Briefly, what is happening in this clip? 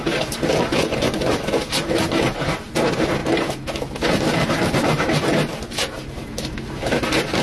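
Wet, soapy clothes rubbed by hand against the ribbed washboard of a concrete laundry sink in quick, rhythmic scrubbing strokes.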